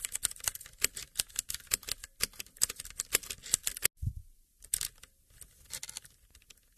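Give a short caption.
Fast typing on a computer keyboard.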